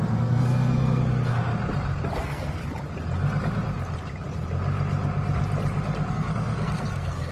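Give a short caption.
Engine running steadily, its pitch rising and falling a few times as it speeds up and slows.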